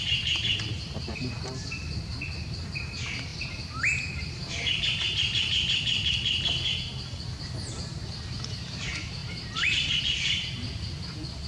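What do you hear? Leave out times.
Birds chirping outdoors over a steady high, pulsing trill. There are three louder bursts of rapid chirping.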